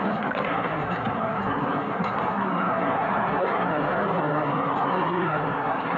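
Steady city street noise: a continuous wash of traffic with indistinct voices of people talking.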